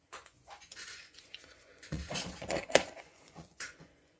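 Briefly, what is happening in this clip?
Scattered light clicks, taps and small scrapes of small kit parts and tools being handled on a workbench, irregular and with pauses between them.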